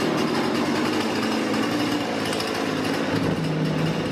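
Warm, freshly carburetor-tuned Husqvarna two-stroke chainsaw catching on a pull of the starter cord and then running steadily at idle. Starting this readily when warm is the sign of a good tune.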